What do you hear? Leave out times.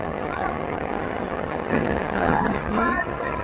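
Steady rush of river water with people talking faintly in the background.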